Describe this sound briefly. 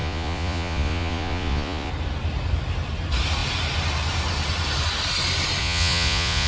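Steam locomotive approaching, a low rumble that grows slowly louder.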